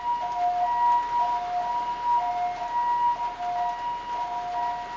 Daren St., Tamsui District - Heavy rain
Heavy rain, Traffic Sound
Zoom H2n MS +XY
New Taipei City, Taiwan